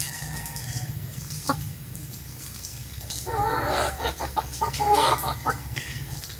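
Chickens clucking faintly while they feed: one short call about two seconds in, then a run of soft clucks around the middle.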